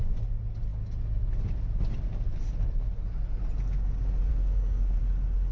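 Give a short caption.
Truck's diesel engine running steadily.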